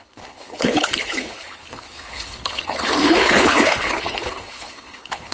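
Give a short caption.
Kayak paddle strokes.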